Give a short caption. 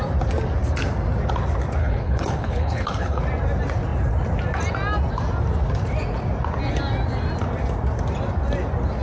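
Pickleball paddles hitting a plastic ball: scattered sharp pops.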